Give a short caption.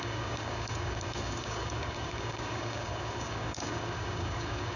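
Tweezer tips and fingers working at a laptop LCD panel's ribbon-cable connector and its tape: scattered faint clicks and ticks.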